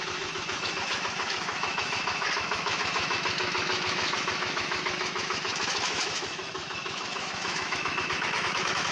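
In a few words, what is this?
engine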